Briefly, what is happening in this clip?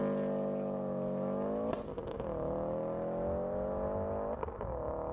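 Subaru WRX STI's turbocharged flat-four engine accelerating hard from a launch.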